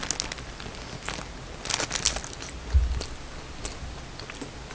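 Close-miked eating of a burger: soft chewing and mouth clicks with light crackles of the paper wrapper, and a dull thump about three seconds in.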